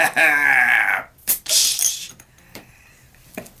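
A man's drawn-out vocal sound. Then, about one and a half seconds in, a sharp click and a short hiss as a pry-off cap is levered off a glass beer bottle with a Leatherman Skeletool's carabiner bottle opener and the gas escapes. A few faint clicks come near the end.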